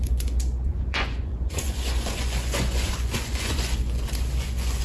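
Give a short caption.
Plastic wrapping crinkling and rustling as crystal towers are unwrapped by hand.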